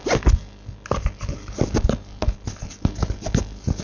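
Irregular clicks and knocks from hands fumbling close to the microphone, with no guitar playing.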